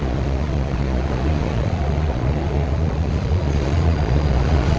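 New York City subway train at an elevated platform: a loud, steady rumble with no let-up.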